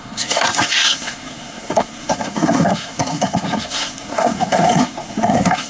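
Hand scraper cutting into the base of a 7x12 mini-lathe's headstock casting: a run of short, irregular scraping strokes, about three a second. The metal is being taken off the high spots to bring the spindle into horizontal alignment with the bed.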